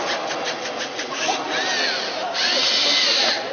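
Small electric motors of a LEGO competition robot whining as it drives and turns, the pitch rising and falling as they speed up and slow down. A quick run of clicks comes within the first second and a half.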